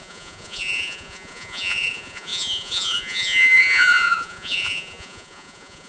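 Small birds chirping faintly: single short chirps about a second apart, then a busier stretch of overlapping calls with falling whistles around the middle, and one last chirp near the end.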